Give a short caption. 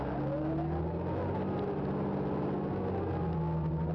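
City bus engine and transmission heard from inside the bus as it drives.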